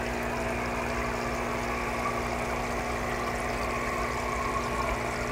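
Aquarium filter running faintly: a steady low hum with a soft wash of moving water.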